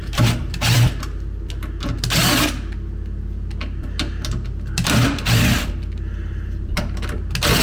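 Cordless drill-driver whirring in several short spurts, each under half a second, as it backs out the screws holding the refrigerator's water inlet valve.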